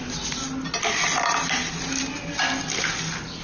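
Serving spoon scraping and clinking against the pot and plate while tuna salad is spooned onto tostadas: a few short, sharp clicks and scrapes about halfway through.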